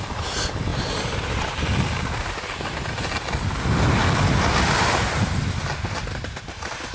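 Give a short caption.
Wind rushing over the camera microphone while skiing downhill, with skis hissing and scraping through wet spring slush. The noise rises and falls in several surges.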